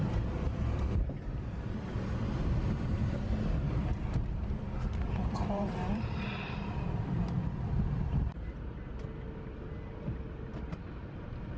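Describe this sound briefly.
Car engine and road rumble heard from inside the cabin as the car drives slowly.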